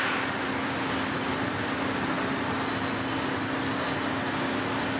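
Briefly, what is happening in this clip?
Heller four-roll CNC plate rolling machine running with a steady hum while rolling a steel plate.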